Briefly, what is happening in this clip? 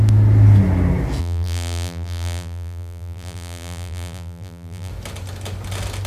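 Low steady hum of bass transducers pressed against the legs, playing a 40 Hz vibroacoustic tone.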